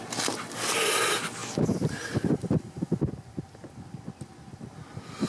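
Footsteps and camera-handling noise: a few rustles, a sharp knock about a second in, then a run of light knocks, quieter near the end.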